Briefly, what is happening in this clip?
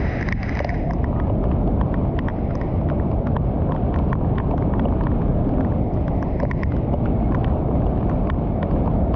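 Muddy floodwater pouring over a low concrete weir into a churning pool: a loud, steady rush of falling and foaming water, with frequent sharp clicks and crackles of splashing.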